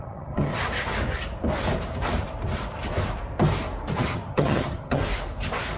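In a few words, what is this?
squeegee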